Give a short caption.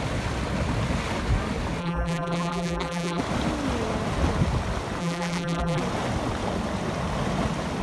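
Dragon's Mouth Spring, a hot spring churning and sloshing in its steaming cave mouth, with steam venting: a steady rushing noise with a few low thuds.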